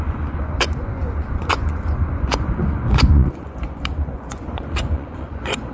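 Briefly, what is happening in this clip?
Folding knife blade carving a wooden stick: a series of sharp, irregular cracks and clicks as the blade bites into the wood and shavings split off.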